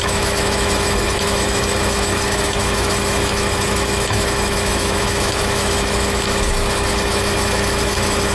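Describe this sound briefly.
Steady electrical hum over a low hiss, with a few faint clicks.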